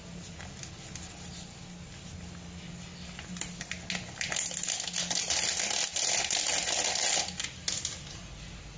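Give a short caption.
Kitchenware clinking as a mocha latte is made: a ceramic mug and utensils knocked and scraped on a stone countertop.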